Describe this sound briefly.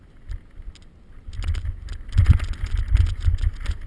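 Mountain bike ridden down a rough dirt singletrack: gusty wind rumble on the microphone with rattles and knocks from the bike over bumps.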